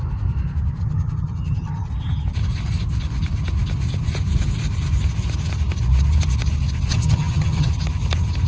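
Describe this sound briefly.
Flour being sifted through a plastic sieve.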